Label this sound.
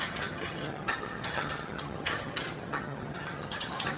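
shrinker-stretcher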